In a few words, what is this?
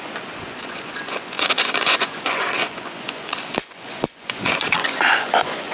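welding torch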